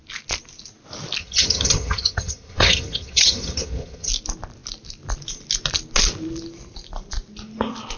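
Hands scooping and pressing a wet lump crab-meat mixture into a cake: irregular soft squelches and crackles, with a few sharper clicks.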